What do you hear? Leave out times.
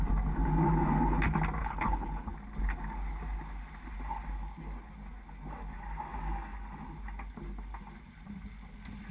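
Wind buffeting the microphone of a boom-mounted camera on a racing sailboat, with water rushing along the hull and scattered small knocks from gear on deck.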